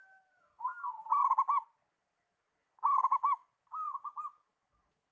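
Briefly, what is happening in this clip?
Zebra dove (perkutut) singing.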